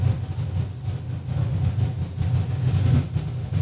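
A low, steady hum or rumble with no distinct events.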